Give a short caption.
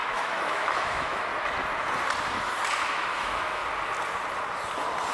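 Ice hockey in play, heard up close from the referee on the ice.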